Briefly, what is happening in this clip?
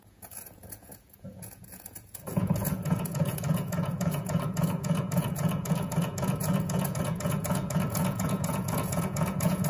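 Metal parts of a model Stirling hot-air engine clicking and tapping as they are set in place.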